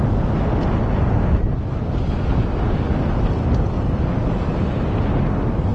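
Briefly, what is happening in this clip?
Electric dirt bike under way on a gravel trail: heavy wind buffeting on the microphone with tyre and gravel rumble.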